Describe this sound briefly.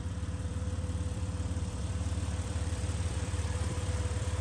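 A 2005 Jeep Wrangler TJ's 4.0-litre straight-six engine idling steadily.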